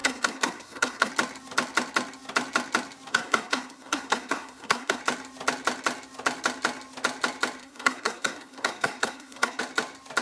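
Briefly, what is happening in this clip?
Graphic Whizard numbering machine running, with a rapid, even mechanical clatter over a steady hum.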